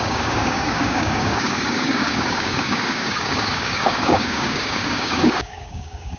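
Steady rushing noise of heavy rain and running water, cutting off suddenly about five and a half seconds in to a much quieter background.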